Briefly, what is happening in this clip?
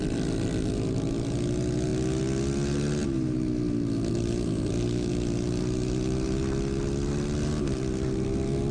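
Racing kart engine at full throttle on a dirt track, recorded onboard. The engine note is steady and high, dipping briefly several times as the driver lifts for the turns and climbing back as it pulls out of them.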